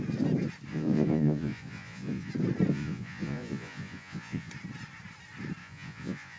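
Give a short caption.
A chorus of honking calls from large flocks of geese flying overhead in skeins, many birds calling at once without a break. Intermittent low rumbles, most likely wind buffeting the microphone, are the loudest parts.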